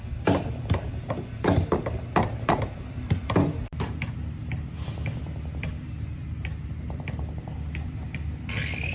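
Irregular hammer knocks on wood, as in work on a wooden boat hull, loudest in the first four seconds and fainter after, over a steady low hum. Near the end a higher whine rises and then holds.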